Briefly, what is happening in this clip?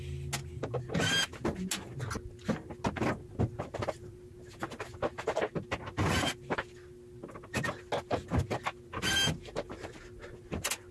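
Cordless drill/driver running in short bursts as it backs out the quarter-inch screws around the microwave's sheet-metal housing, with sharp metallic clicks and clinks of screws and handling between the bursts, some of them ringing briefly.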